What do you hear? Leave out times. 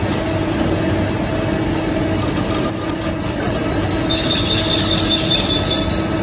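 Horizontal boring mill drilling into a metal box beam with a twist drill: a steady machine hum with a held tone.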